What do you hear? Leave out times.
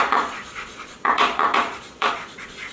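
Chalk writing on a chalkboard.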